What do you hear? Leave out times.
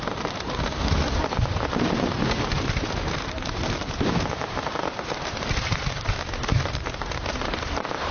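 A fireworks display: a dense, continuous crackle from crackling-effect fireworks, with deeper thuds now and then.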